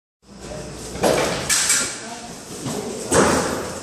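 A scuffle in a tiled hallway: a few sudden loud bangs and thuds that echo off the walls, about a second and a quarter in, just before two seconds and again near three and a half seconds, with voices in between. It ends with a man down on the floor.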